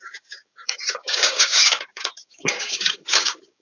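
Small packaging being handled as Framework expansion cards are put back into their little boxes: irregular rustling and light clicking, with the busiest handling about one and a half and two and a half seconds in.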